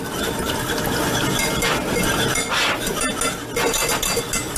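Wire whisk stirring broth into a butter-and-flour roux in a small saucepan, its wires making repeated clicks and scrapes against the pan as the roux thickens into a paste.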